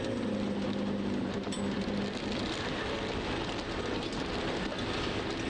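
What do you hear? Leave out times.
Off-road 4x4 driving hard along a muddy track, heard from inside the cab.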